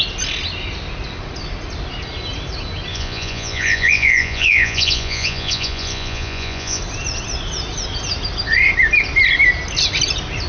V Rokli, Radčice, Liberec, Česko - Dawn chorus
Early morning in the garden on the slopes of Jizera Mountains.
Severovýchod, Česko